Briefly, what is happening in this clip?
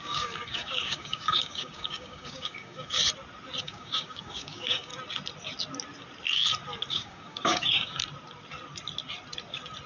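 Baby macaques chewing and biting into melon: soft wet crunching and small clicks.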